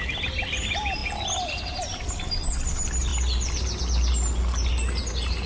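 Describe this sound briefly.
Several songbirds chirping and singing at once, many quick high whistled notes overlapping, over a low steady rumble.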